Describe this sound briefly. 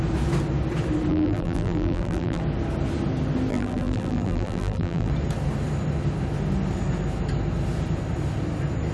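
Diesel multiple unit heard from inside the passenger cabin while under way: a steady low rumble of engine and wheels on the rails, with a whining tone that steps down in pitch as the train slows.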